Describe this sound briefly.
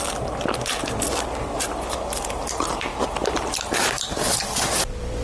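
Close-up eating sounds of raw marinated shrimp being sucked and chewed, with many short wet clicks and crunches.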